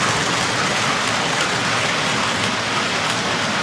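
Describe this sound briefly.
Several model trains running at once on a model railway layout: a steady rushing rattle of metal wheels on the track with a faint motor whine and an occasional light tick.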